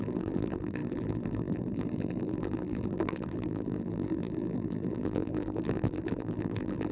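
Bicycle rolling fast over a dirt and leaf-covered trail: a steady rumble of tyre and wind noise, with many small rattles and clicks.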